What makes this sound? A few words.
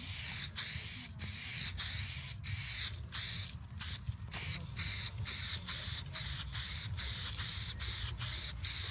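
spray can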